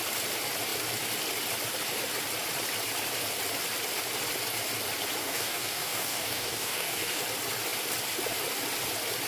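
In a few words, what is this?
stream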